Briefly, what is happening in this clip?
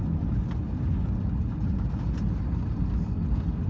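Airliner cabin noise on the ground just after landing: a loud, steady low rumble of engines and wheels that slowly fades as the aircraft slows.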